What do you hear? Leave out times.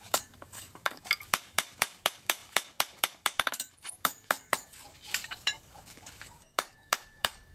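Hand hammer striking red-hot steel prongs on a small iron stake anvil.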